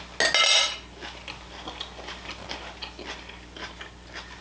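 A metal fork clinks against a plate about half a second in, with a short ringing tail, followed by faint, scattered clicks of eating.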